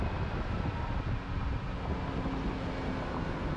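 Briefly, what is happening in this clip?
2017 Toyota Tacoma pickup driving downhill on an off-road track, with steady engine and tyre noise and wind buffeting the microphone.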